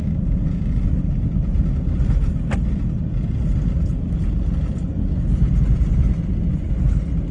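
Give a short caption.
Airliner cabin noise while taxiing after landing.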